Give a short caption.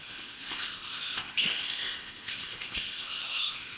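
Field hockey stick knocking a hockey ball along a tiled floor while dribbling: scattered sharp clicks of stick on ball, with scuffing of the ball and shoes on the tiles between them.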